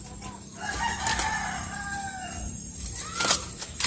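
A rooster crowing faintly: one long call of about two seconds whose pitch bends down at the end, then a short arched note just after three seconds.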